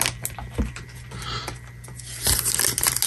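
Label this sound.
card pack wrapper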